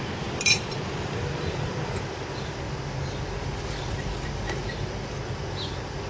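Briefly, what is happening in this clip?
A pan of shrimp in sauce cooking over a burner: a steady low hum with a faint sizzle.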